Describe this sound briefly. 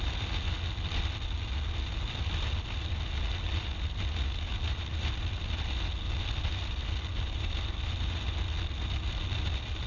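Wind rushing over a camera microphone on a BMW R1200GS Adventure motorcycle at road speed, with the flat-twin boxer engine's steady running note underneath.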